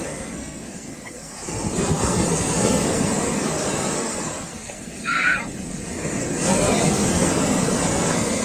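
Atlantic surf washing up a sandy beach, rising and falling in about three surges of foaming wave-wash. A short high cry cuts through about five seconds in.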